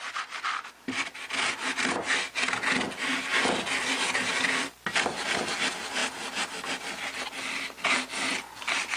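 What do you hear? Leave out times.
A Surform shaping plane rasping down blue insulation foam in quick, uneven strokes as a gully is carved out.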